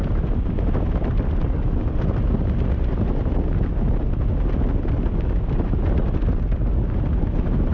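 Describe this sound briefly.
Steady, heavy wind buffeting on the microphone of a motorcycle being ridden at highway speed, with most of the noise at the low end.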